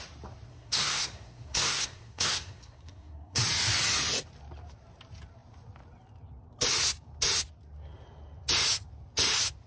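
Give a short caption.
Compressed-air paint spray gun hissing in short trigger pulls.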